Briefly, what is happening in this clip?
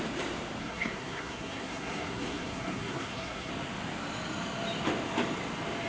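Budd R32 subway cars rolling past on yard track: a steady rumble of wheels on rail with scattered clicks over the joints and a faint wheel squeal.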